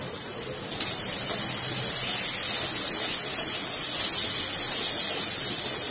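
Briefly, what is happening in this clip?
Chicken pieces sizzling as they fry in hot oil in a steel kadai.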